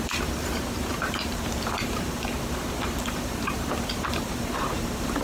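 Close-up eating sounds: soft wet clicks and smacks of chewing sticky mochi, with one sharp click about half a second in, then sips through a straw from a milk-tea carton.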